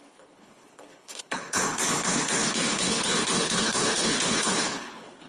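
Hammer tapping rapidly on grease cap pliers clamped on a wheel hub's grease cap, driving the cap off the hub. A quick, even run of about six strikes a second starts a little under one and a half seconds in and fades out near the end.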